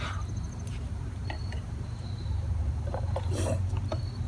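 Carbon-steel blade of an LT Wright Bushcrafter HC knife shaving a small block of wood in a few short scraping strokes, the longest and loudest about three and a half seconds in.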